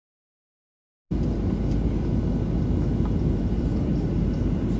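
Jet airliner cabin noise at a window seat: a loud, steady rumble of the engines and rushing air that starts abruptly about a second in, after silence.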